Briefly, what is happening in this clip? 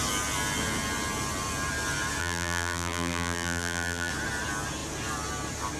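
Mobile crane running: a steady low engine rumble.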